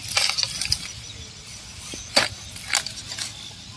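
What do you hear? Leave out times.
A hoe blade chopping into wet, muddy soil: about five sharp strikes at uneven intervals.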